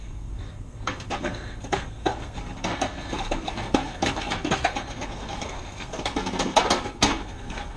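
Hand deburring tool scraping the rim of a freshly drilled hole in a sheet-metal electrical-panel cover: a run of short, irregular metal scrapes and clicks that starts about a second in and is busiest near the end, leaving the hole's edge smooth.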